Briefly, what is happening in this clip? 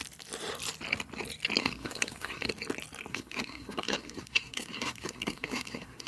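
Close-miked biting and chewing of a rosé-sauce-and-jelly-coated fried chicken drumstick.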